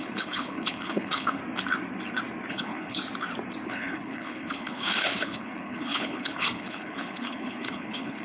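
Crisp crunching of a raw green apple being chewed close to the microphone, with a louder bite a little before five seconds in, followed by more chewing.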